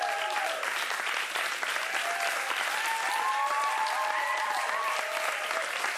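Audience applauding, with cheering voices rising over the clapping at the start and again about two seconds in.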